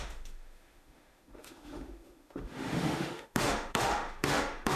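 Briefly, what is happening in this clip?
Intermittent knocks, clunks and clicks of leatherwork at a table, among them a Craftool Pro hand press setting a snap fastener in a leather knife sheath.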